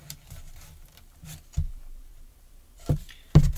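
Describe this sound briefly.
Chipboard box pieces handled on a tabletop: rubbing and shifting, with several knocks.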